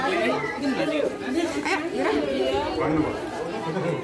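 Indistinct chatter: several people talking at once, no words clear.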